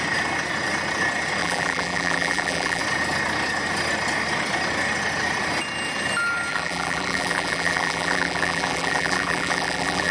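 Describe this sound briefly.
Truck-mounted borewell drilling rig running steadily as it drills, with a steady high-pitched whine over the loud, even machine noise.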